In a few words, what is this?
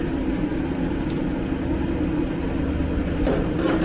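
air fryer drawer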